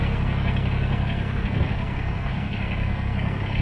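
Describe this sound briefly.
Kubota BX25D compact tractor's three-cylinder diesel engine running steadily.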